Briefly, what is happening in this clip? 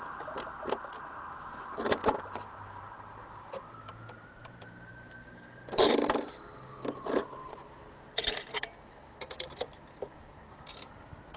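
Korean-made pendulum wall clock ticking, with a few louder knocks and clicks along the way.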